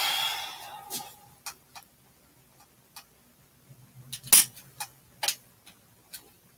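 Scattered clicks and knocks of the plastic and metal parts of an easel's clamp head and arms being handled and fitted together, with a sharp knock about four seconds in, the loudest. A brief burst of noise at the start fades out within a second.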